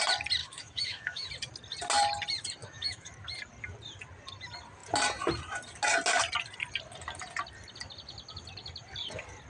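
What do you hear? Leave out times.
Water splashing and dripping into a steel bowl as a wet snap melon is rubbed clean by hand, with the washer's bangles clinking.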